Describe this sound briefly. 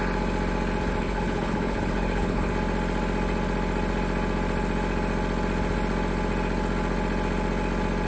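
Kubota D1703 three-cylinder direct-injection diesel in an L2501 tractor running steadily, with its injection timing advanced.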